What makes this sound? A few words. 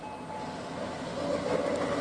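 electric locomotive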